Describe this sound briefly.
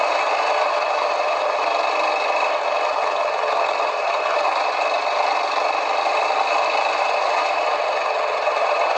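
Quad bike (ATV) on a trail ride, with steady engine noise and constant rattling and clattering of the machine over rough ground.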